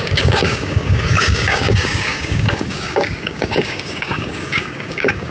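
Irregular light clinks and scrapes of a spoon stirring split peas in a metal cooking pot, over a low rumble.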